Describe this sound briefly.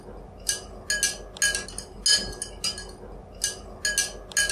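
Metal spoon clinking against a drinking glass while stirring salt into water to dissolve it.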